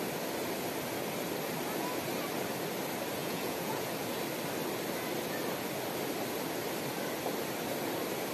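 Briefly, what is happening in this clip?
Shallow mountain river rushing over rocks: a steady, even rush of water.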